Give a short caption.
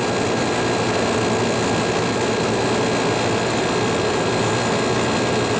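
Amana Cool Zone 18C3MD 18,000 BTU wall air conditioner running steadily: fan air rushing through the grille over the hum of its rotary compressor, with a few faint steady tones and no change in level. The unit is running normally.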